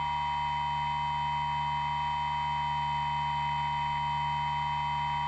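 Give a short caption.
Motor and propellers of a camera-carrying RC aircraft heard from on board, a loud, steady high whine at constant throttle.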